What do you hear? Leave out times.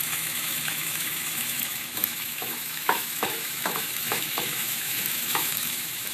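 Sliced onions, shrimp and garlic sizzling in hot oil in a non-stick pan as a wooden spoon stirs them.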